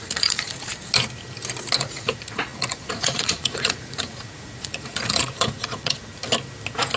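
Hard plastic parts of a Transformers Construct-Bots Megatron figure and the loose building pieces around it, clicking and clattering as the figure is handled. The clicks are irregular, with small clusters about three seconds in and again about five seconds in.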